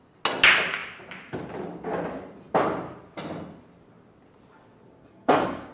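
A pool break shot: the cue cracks into the cue ball and the cue ball smashes into the rack, then the scattered balls clack against each other and the cushions in several further knocks, with one more sharp ball strike near the end.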